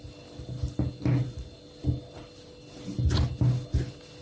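Hands kneading a flour, salt and water dough in a glass bowl: a few soft, irregular thumps as the dough is pressed and pushed against the bowl, the loudest just over a second in and around three and a half seconds in.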